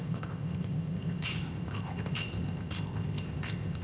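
Close-up chewing of rotisserie chicken, with irregular wet smacks and clicks of the mouth, over a steady low hum.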